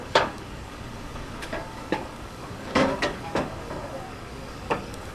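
Kitchenware clatter: about five sharp knocks and clinks of pots, dishes and utensils being handled, with a close pair near the middle, over steady background noise.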